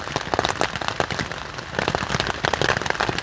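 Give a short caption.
Rain drumming on a tent's fabric.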